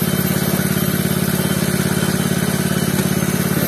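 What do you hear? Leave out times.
Small Robin engine running steadily at a constant speed, its even firing pulses unchanged throughout.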